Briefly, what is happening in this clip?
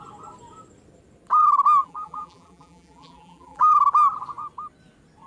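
Zebra doves (perkutut) singing.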